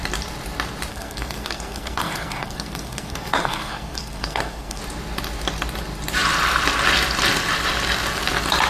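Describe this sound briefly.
Oil sizzling in a frying pan as pieces of fish coated in beaten egg are spooned in.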